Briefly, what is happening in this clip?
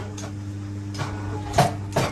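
Forging press working a red-hot steel billet for a knife blade.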